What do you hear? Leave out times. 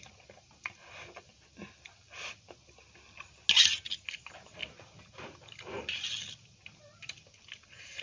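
Close-up eating sounds of spicy Maggi noodles: chewing and slurping, with a fork clicking and scraping on a steel plate. Several short noisy bursts.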